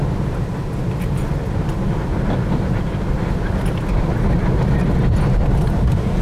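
Distant freight train running along the line: a low, steady rumble with scattered light clicks, growing a little louder near the end.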